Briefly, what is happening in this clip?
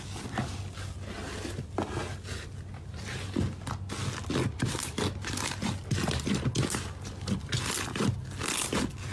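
Hands working slime.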